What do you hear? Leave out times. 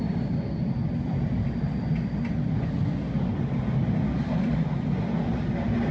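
Sydney Trains S set double-deck electric train rumbling along the track, heard from inside the carriage.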